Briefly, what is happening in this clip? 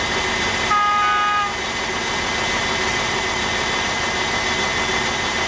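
Class 65 diesel-electric locomotive running steadily as it approaches, its engine and turbocharger giving a steady whine.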